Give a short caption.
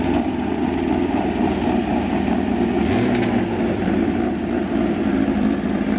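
VW drag-race car engines: an engine revved hard several times, its pitch rising and falling.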